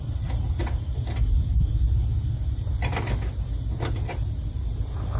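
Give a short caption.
Wrench work on the truck's cab suspension bolts: scattered, irregular clicks and metal clinks of hand tools.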